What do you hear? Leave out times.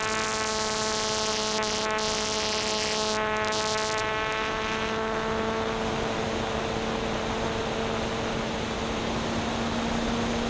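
A model aircraft's motor and propeller, heard from the plane itself as a steady pitched drone. The pitch creeps up a little.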